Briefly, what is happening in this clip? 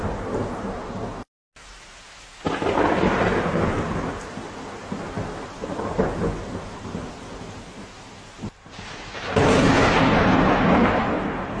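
Thunder rolling in several long rumbles over a steady bed of rain.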